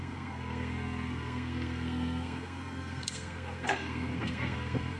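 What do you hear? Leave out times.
Diesel farm tractor running as it pulls a trailer along a dirt lane.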